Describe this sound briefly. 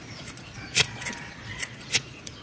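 Chickens clucking.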